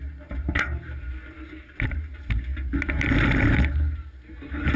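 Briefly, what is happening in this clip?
Steel runners of a 1939 vintage bobsled grinding and rumbling over the ice as the sled slides slowly along the run, with irregular knocks.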